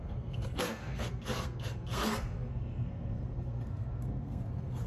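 A socket ratchet worked in a handful of short clicking strokes, from about a second in to about two and a half seconds, loosening a bolt on the compressor's electrical box, over a steady low hum.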